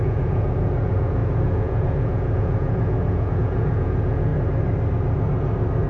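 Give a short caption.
Steady low drone of a ship's engine-room machinery, heard from inside the main engine's steel scavenge air receiver.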